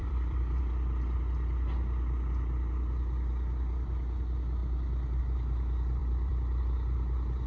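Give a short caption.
Diesel-electric freight locomotives running with a loud, steady low rumble while switching cars on a grain spur.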